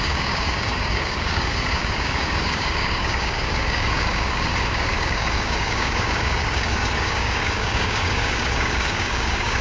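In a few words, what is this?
tractor engine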